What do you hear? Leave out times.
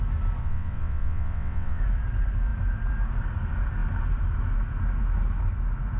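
Car being driven at city speed: a steady low rumble of engine and tyres on the road.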